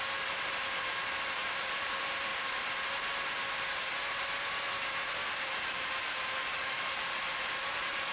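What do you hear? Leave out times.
Micro FPV quadcopter's HGLRC 1104 7500kv brushless motors spinning Gemfan 3018 props in flight: a steady, buzzing whine with a hiss of prop wash.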